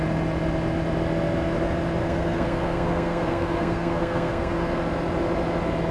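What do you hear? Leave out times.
BMW K1300S inline-four engine running at a steady cruise, its pitch climbing slowly as the bike gathers speed.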